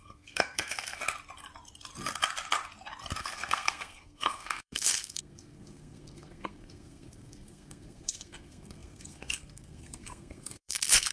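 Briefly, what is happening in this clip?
Close-miked eating sounds: a person biting, crunching and chewing candy.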